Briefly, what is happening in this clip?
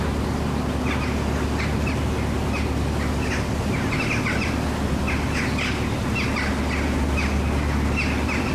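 Narrowboat's diesel engine running steadily at cruising pace, a low even hum.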